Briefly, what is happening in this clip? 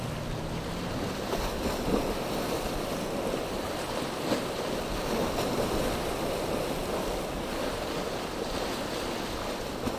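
Waves and surf breaking, with wind buffeting the microphone.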